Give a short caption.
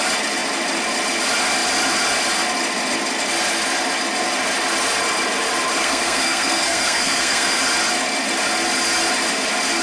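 Bandsaw running steadily with its blade cutting the teeth of a plywood gear wheel.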